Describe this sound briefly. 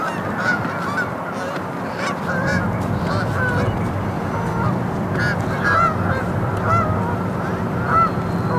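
A flock of birds calling.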